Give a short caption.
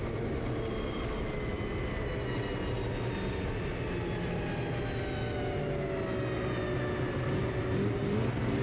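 Two-stroke snowmobile engine running hard, its pitch rising and falling as the throttle is opened and eased off again and again.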